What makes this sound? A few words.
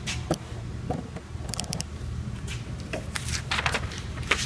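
handling noise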